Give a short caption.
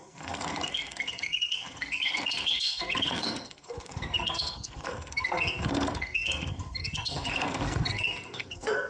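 Juvenile European goldfinch bathing in a shallow water dish: irregular bursts of splashing and wing-flapping in the water, with short high chirps among them.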